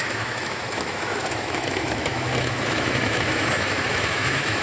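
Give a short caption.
Model railway trains running on the layout's track.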